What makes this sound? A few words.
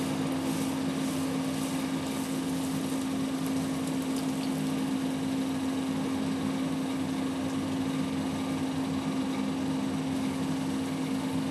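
electric motor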